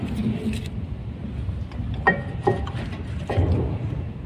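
Metal brake parts clinking at a front disc brake caliper as the pads are handled: two sharp clinks about two seconds in, the first ringing briefly, then a duller knock.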